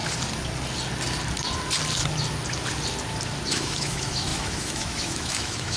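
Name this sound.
ambience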